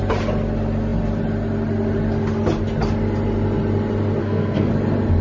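Steady electrical hum inside a lift car, with a few light clicks.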